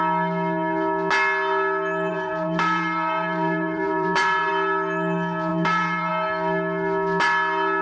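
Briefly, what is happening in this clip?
Large church bell swinging and ringing, heard from right beside it in the belfry.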